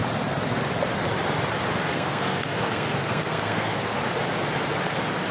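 Swollen brown floodwater rushing and churning past a wall: a steady, even rush of water.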